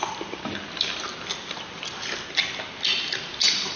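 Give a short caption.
A man chewing mouthfuls of roast pork and rice with his mouth, with irregular wet smacks and clicks, faint and close to the microphone.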